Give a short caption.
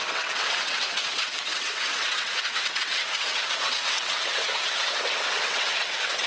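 Steady crackling hiss of wind across open ice.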